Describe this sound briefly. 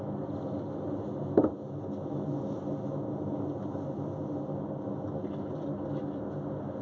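Beko front-loading washing machine running in test mode, a steady motor hum as the drum turns.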